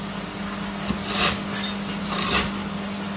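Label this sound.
knife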